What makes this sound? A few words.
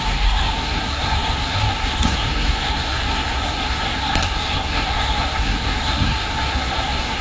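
computer keyboard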